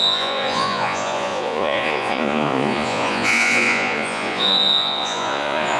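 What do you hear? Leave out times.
Basketball being dribbled on a hardwood gym floor during live play, with a crowd talking and calling out in a large, echoing gymnasium.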